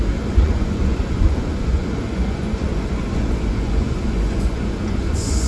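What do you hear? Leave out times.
Interior running noise of a PESA EN97 electric multiple unit under way: a steady low rumble of wheels on rails and running gear.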